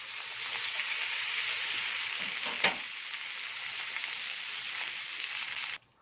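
Bacon-wrapped beef tenderloin steaks sizzling steadily in a hot grill pan, with a single sharp clack about two and a half seconds in. The sizzle stops abruptly near the end.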